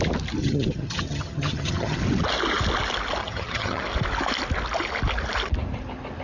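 Small waves washing and lapping over sand in the shallows, with wind rumbling on the microphone.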